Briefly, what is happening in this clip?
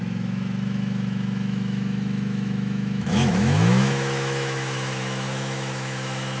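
Wood-Mizer LX150 portable bandsaw mill's engine running at idle.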